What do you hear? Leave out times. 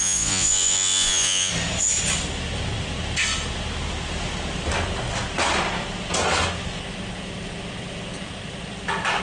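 Saw cutting through aluminium window section.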